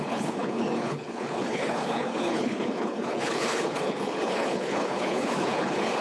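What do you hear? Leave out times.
Passenger train running, heard from inside the carriage: a steady rumble and rattle of the wheels on the track.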